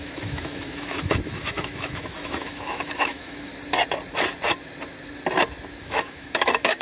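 Handling noise close to the microphone: a string of sharp knocks and clicks from a hand working in front of the camera, thickest in the second half, over a steady low hum.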